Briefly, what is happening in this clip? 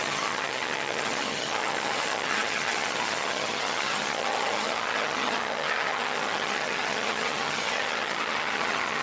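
Risco RS 450 paddle meat mixer's powered lid mechanism swinging the lid down shut: a steady rushing hiss over a constant machine hum.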